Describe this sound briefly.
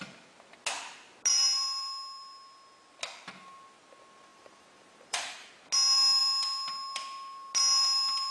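Simplex 2902-9240 electric bell-chime ringing in single strokes.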